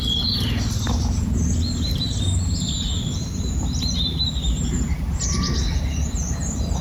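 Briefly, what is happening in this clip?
Small birds chirping and singing on and off, over a low steady rumble of outdoor background noise.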